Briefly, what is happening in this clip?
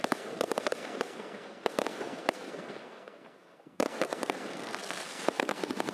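Daytime colored-smoke fireworks crackling and popping in dense, rapid volleys.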